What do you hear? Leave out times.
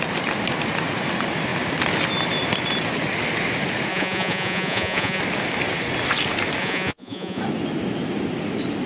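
Steady rain falling: a dense, even hiss with scattered drop ticks.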